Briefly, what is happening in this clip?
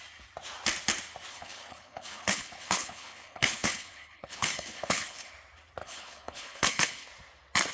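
Rapid gunshots fired in quick pairs and strings during a practical shooting stage, with short pauses while the shooter moves between positions. A brief metallic ring follows a couple of the shots, typical of a steel target being hit.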